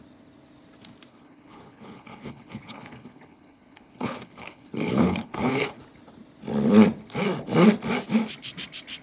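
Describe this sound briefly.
Small hand hacksaw cutting a small wooden block.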